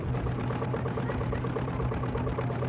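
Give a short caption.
A steady mechanical hum under constant crackle and a wash of voices.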